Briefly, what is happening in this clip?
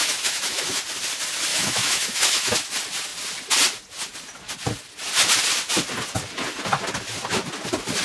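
Cardboard box being opened and unpacked by hand: scraping and rustling of cardboard flaps and plastic wrapping, with many small irregular clicks and knocks.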